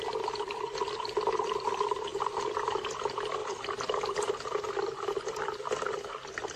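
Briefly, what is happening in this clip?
Water running steadily, like a tap pouring into a sink.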